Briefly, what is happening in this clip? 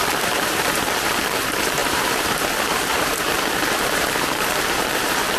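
Heavy rain pouring down steadily onto a wet paved road and the ground around it, a dense, even wash of sound without a break.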